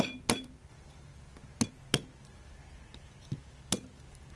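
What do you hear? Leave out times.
Walnuts being cracked with a hand-held stone on a flat stone.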